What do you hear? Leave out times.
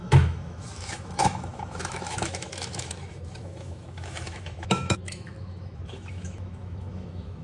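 Kitchenware on a glass mixing bowl.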